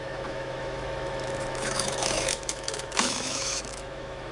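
Creality LD-001 resin 3D printer running just after power-on: its fan hums steadily, starting at the beginning. A couple of short rustling, scraping handling noises come about two and three seconds in.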